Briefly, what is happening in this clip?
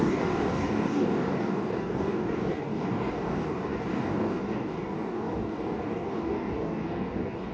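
R68A subway train pulling out of the station, its motors and steel wheels running on the rails and fading a little.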